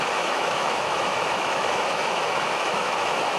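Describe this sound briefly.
Metolius River whitewater rushing over rocks in a small rapid, a steady, even rush of water.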